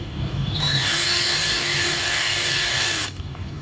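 Cordless drill starting about a second in, running at a steady speed for about two seconds, then stopping suddenly.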